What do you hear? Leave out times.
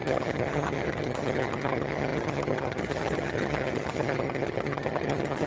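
Massed fireworks, rockets and ground fountains among them, with many going off at once in a dense, unbroken crackle of bangs that never pauses.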